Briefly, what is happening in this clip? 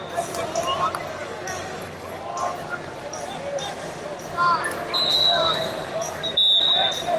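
Wrestling tournament hall: shoes squeaking on the mats, voices talking and calling out across the hall, and several short high whistle tones.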